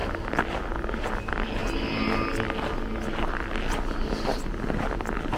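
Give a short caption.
Footsteps walking on a snow-covered pavement, a string of irregular short crunches over a steady low rumble.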